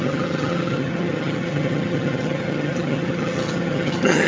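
Air fryer running with a steady fan hum and a constant tone. Near the end comes a short scrape of a table knife spreading butter on a toasted English muffin.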